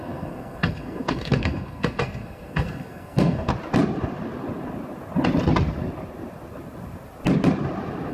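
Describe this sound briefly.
Aerial fireworks display: a run of sharp bangs from shells bursting overhead, irregularly spaced, some coming in quick clusters of two or three.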